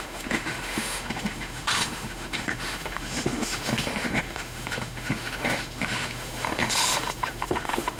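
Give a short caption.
French bulldog puppies playing with plastic baby toys: the puppies' breathing and mouthing mixed with irregular small clicks and rattles of the toys, a few of them sharper.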